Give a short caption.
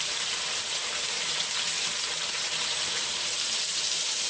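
Pork and tomato wedges sizzling and bubbling in a nonstick frying pan, a steady hiss with a few short utensil knocks.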